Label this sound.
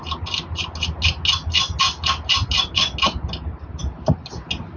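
nut and bolt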